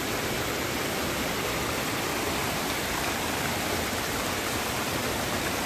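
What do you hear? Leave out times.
Decorative fountain: water jets arc from a row of nozzles and splash into a shallow stone basin with a steady rush and patter.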